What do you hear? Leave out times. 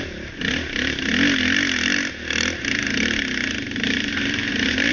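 Engine of an off-road racing machine revving hard in repeated bursts and easing off between them as the rider works the throttle through the trail. The pitch rises and falls with each burst, with some clatter and scraping from the machine over rough ground.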